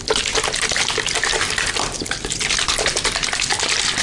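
Close-miked ASMR handling sounds: a clear plastic object crinkled and tapped right at the microphone, making a dense run of crisp, irregular clicks and crackles.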